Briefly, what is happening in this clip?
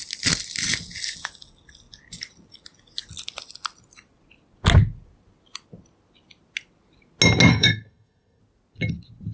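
Metal garlic press crushing peeled garlic cloves in short bouts of crunching and clicking, with sharp knocks.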